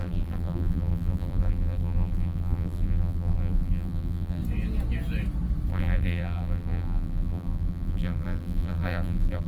On the train, Binaural recordings